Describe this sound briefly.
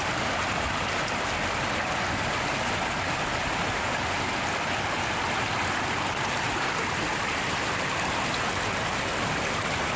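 Steady, even rushing of water after a heavy rainstorm.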